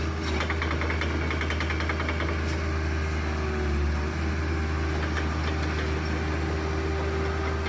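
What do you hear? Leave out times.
Kobelco SK60-2 excavator's diesel engine running steadily with a knocking clatter, while the machine slews its upper structure and moves its arm.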